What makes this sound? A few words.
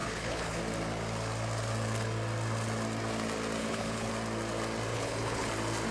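lawn mower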